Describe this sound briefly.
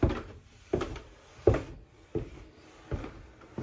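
Footsteps going down wooden basement stairs.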